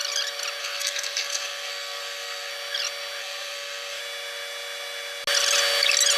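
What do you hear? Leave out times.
Laser cutter cutting cardboard: a steady machine hum with irregular high, scratchy crackling over it as the head works.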